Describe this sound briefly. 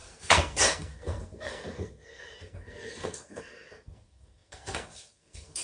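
Metal dryer cabinet knocking and thumping as it is set down on top of a front-load washing machine and shoved back into place: a run of separate heavy bumps, with quieter rubbing and shuffling in between.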